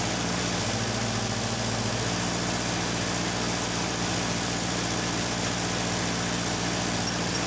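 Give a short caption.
An engine runs steadily. Its low hum steps back and forth between two pitches over a constant hiss.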